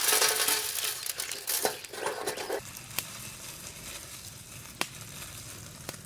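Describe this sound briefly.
Plastic Maggi instant-noodle wrappers crinkling and rustling as packets are torn open by hand and the dry noodle blocks taken out.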